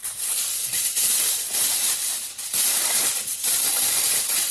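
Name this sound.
aluminium foil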